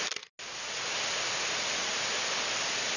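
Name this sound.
waterfall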